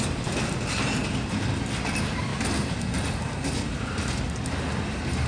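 Double-stack intermodal freight train rolling past on the crossing, a steady heavy rumble of steel wheels on rail with occasional faint clicks.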